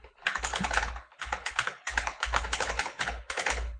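Computer keyboard typing: a quick, uneven run of keystroke clicks as a line of text is typed.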